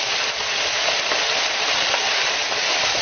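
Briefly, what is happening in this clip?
Pork pieces sizzling steadily on a hot tabletop grill plate. Occasional soft knocks come from metal tongs and scissors turning and cutting the meat.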